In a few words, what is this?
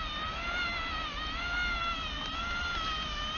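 electric motor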